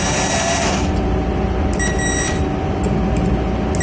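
Screw gun running in short bursts with a steady high whine as it drives a zinc-plated screw into a bronze ground clamp, tightening the clamp down. There is a run of about a second at the start, a shorter one about two seconds in, and another starting at the very end.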